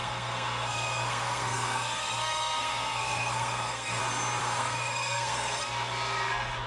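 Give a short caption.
Table saw ripping a long wooden board lengthwise, the blade cutting steadily under the motor's hum.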